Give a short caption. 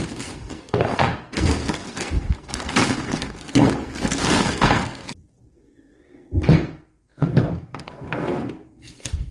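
Plastic parts bags being crinkled and torn open, with loose plastic toy pieces knocking on a hard surface.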